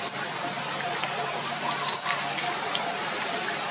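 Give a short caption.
Outdoor ambience.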